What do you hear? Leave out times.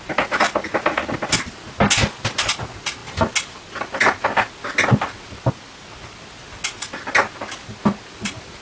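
Scattered light clicks and knocks of wardrobe cabinet doors and their hinges being handled and adjusted.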